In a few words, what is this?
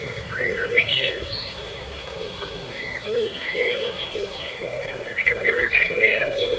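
songbird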